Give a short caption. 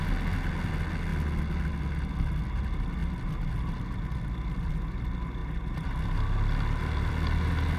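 Honda Dax 70cc's small single-cylinder four-stroke engine running under way, heard on board the moving bike. Its pitch rises and falls several times as the throttle opens and closes.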